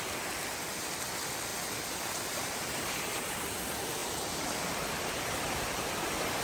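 Stream water rushing steadily at a trail water crossing, growing gradually louder.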